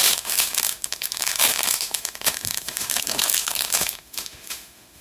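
Foil wrapper of a 2020 Topps Update Series baseball card pack being torn open and peeled back, in a rapid run of crinkles and tearing crackles that dies away about three and a half seconds in.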